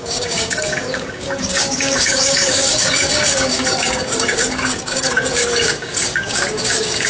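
Perforated steel skimmer scraping and pressing fruit pulp around a steel sieve to strain tamarind and plum syrup. It makes a rapid metal-on-metal scraping that starts about one and a half seconds in, with a sharper clink near the end.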